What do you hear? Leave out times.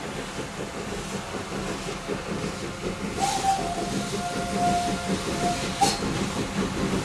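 Mallet steam locomotive approaching and passing close by, its running growing steadily louder.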